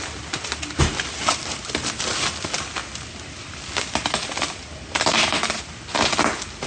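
Plastic bubble wrap crinkling and crackling as a parcel is handled and cut open with a knife, loudest in three short spells in the second half.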